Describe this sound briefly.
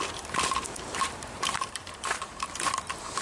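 Footsteps on a gravel and dirt path, a steady walking run of sharp crunching steps.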